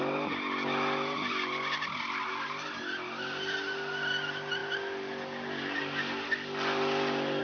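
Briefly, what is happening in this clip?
Chevrolet Silverado pickup doing donuts, its engine held at steady high revs with a few brief dips while the spinning rear tyres screech.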